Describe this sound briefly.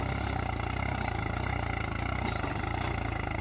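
Swaraj 735 XT tractor's three-cylinder diesel engine running hard under load as it tries to drag a loaded sand trolley out of soft sand.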